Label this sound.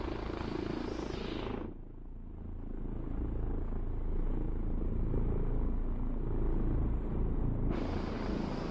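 helicopter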